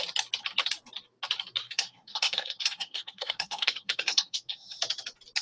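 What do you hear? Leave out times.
Typing on a computer keyboard: quick runs of keystroke clicks broken by short pauses.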